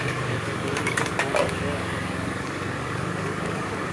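Busy street-food stall ambience: a steady hum of background chatter and traffic, with a few sharp clicks or knocks a little over a second in.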